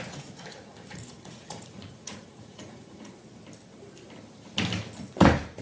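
A dog climbing a mesh baby gate: light clicks and rattles of its claws and the gate, then two thumps about four and a half seconds in as it gets over, the second louder.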